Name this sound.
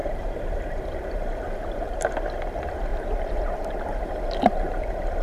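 stream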